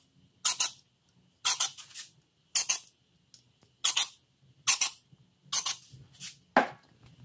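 Aerosol can of brake cleaner hissing in short blasts through its extension straw, about one a second, as it is sprayed into the engine block's head stud holes one after another.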